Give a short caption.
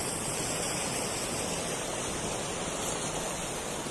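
Water rushing into the stone-walled basin of an old masonry water dam.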